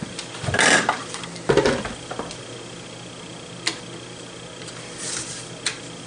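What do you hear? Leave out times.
Two hard plastic clunks as a blender jar is set on its base, a few light clicks at the controls.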